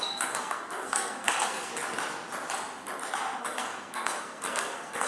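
Table tennis rally: the plastic ball clicking off the bats and the table several times a second, at an irregular rhythm, with overlapping ball hits from a neighbouring table.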